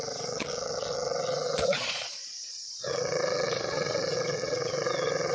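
Dog growling in long, continuous rumbles. The growl breaks off about one and a half seconds in and starts again about a second later.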